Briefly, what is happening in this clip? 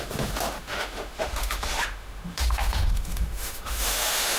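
Notebooks being picked up and handled on a desk: a run of knocks and clicks.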